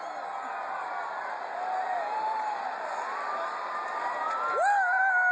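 Baseball stadium crowd cheering and yelling as the wave sweeps through their section, the noise building across the seats. Near the end one voice close by gives a loud shout about a second long, the loudest moment.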